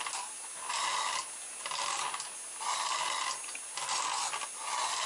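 Plastic toy car with a rubber-band-driven back axle rolled back and forth under a hand, its wheels and axle whirring briefly with each push: six short strokes about a second apart. Pushing it back winds the rubber band around the axle.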